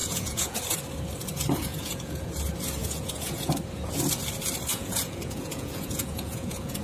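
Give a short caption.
Paper rustling and crinkling as a fringed strip of craft paper is rolled up by hand, heard as scattered small rustles and clicks over a faint steady hum.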